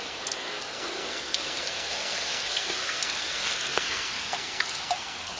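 Steady rain falling, an even hiss with scattered drops ticking close by.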